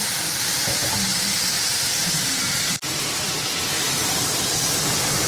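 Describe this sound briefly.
Meat on the bone frying in oil in a large aluminium pot, with a loud, steady sizzling hiss.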